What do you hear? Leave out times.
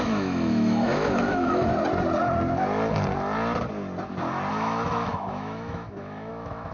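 Volvo 242's swapped-in V8 engine being revved hard as the car drives off, its revs climbing and dropping over and over.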